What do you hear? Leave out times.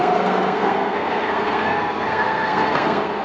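Go-kart engine running hard.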